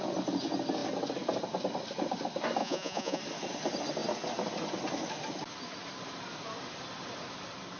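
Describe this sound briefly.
Two steam tank locomotives, a Hunslet Austerity 0-6-0 saddle tank and a GWR 4575 class 2-6-2 prairie tank, running past with their cylinder drain cocks open: steam hissing over the noise of the engines on the rails.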